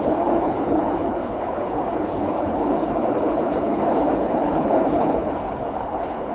Soundscapes > Urban
Tricity Train Ride
Old recording, made probably with phone, during one of my 2015's ride by Tricity Fast Train. This particular recording has a very loud and clear "next stop" announcements sounds. There are also two cuts here, can you spot those? Translated announcements: #0:12 Next station: Gdynia, Redłowo #1:07 Station: Gdynia, Redłowo #1:43 "Individual door opening has been activated, please use buttons to open."
ride, announcement, train, tricity